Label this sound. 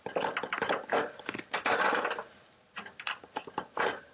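mouse cage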